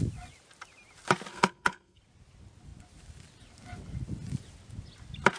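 A small hand fork digging and scraping through soil and mulch as weeds are pulled out. There are sharp knocks: three close together about a second in, and two more near the end.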